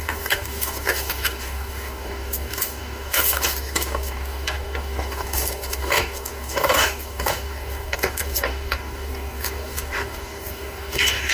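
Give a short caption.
Plastic parts of a 1997 Ford F-150 instrument cluster being handled and fitted together: scattered clicks, knocks and light taps.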